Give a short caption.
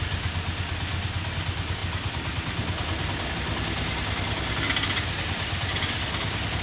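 An auto-rickshaw's small engine idling with a steady low drone, over the continuous rush of a flooded river.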